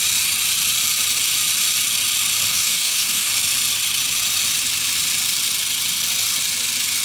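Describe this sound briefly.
A few light plastic clicks as the robot is handled and its battery connector pushed in.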